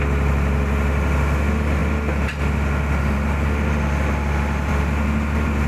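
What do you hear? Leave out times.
Mitsubishi hydraulic excavator's diesel engine running steadily while the machine digs mud, heard from the cab, with a few brief knocks.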